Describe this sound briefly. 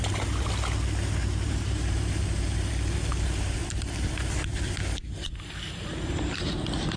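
Steady low rumble with a hiss of outdoor noise over it, broken by a few sharp clicks.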